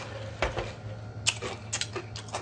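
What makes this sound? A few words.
lip smacking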